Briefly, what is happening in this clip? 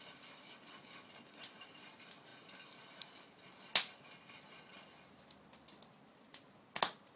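Open wood fire under a pan of roasting chestnuts, crackling with irregular sharp pops, three of them louder than the rest.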